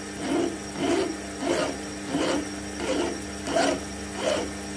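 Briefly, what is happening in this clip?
A small metal lathe spins up and runs with a steady hum.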